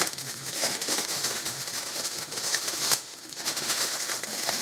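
Crinkled foil packing in a kit box rustling and crackling as hands dig out a plastic parts sprue, easing off briefly about three seconds in.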